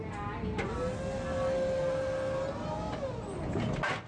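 Yale forklift's hydraulic pump motor whining at a steady pitch for about two seconds, then winding down in pitch as the lift control is released. A sharp clunk comes at the very end.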